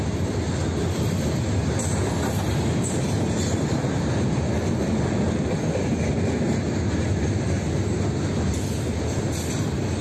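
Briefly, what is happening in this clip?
Freight train's gondola cars rolling steadily past close by: a loud, unbroken rumble of steel wheels on the rails.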